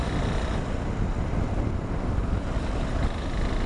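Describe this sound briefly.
Steady wind rushing over the microphone of a moving motorcycle, with a low rumble underneath and no distinct engine note.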